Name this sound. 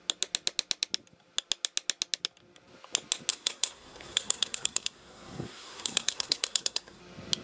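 wood chisel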